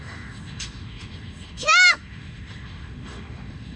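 A young girl's single short, loud kiai (karate shout) about two seconds in, its pitch rising and then falling, over faint outdoor background noise.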